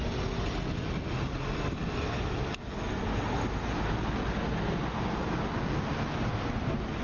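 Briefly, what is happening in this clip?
London double-decker buses pulling away and driving past amid street traffic, with a steady engine rumble.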